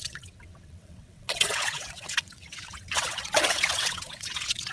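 Hands splashing and sloshing through shallow muddy water while groping for fish, in a short burst about one and a half seconds in and a longer stretch from about three seconds.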